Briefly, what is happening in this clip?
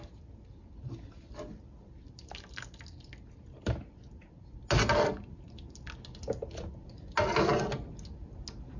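Sweet potato leaves being blanched in a pot of hot water and handled with metal tongs: water splashing and bubbling, with a few sharp knocks and clinks of the tongs against the pot.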